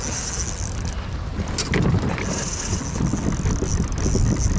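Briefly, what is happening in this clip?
Spinning reel being wound in against a hooked fish, with wind buffeting the microphone over the steady sound of the water; a few sharp knocks.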